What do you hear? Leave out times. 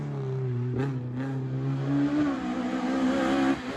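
Small hatchback rally car's engine revving hard on a winding tarmac stage, its pitch climbing and dropping again and again as it changes gear and lifts for the bends.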